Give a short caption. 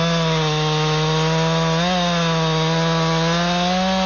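Two-stroke Stihl chainsaw running near full throttle.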